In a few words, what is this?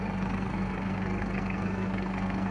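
tractor engine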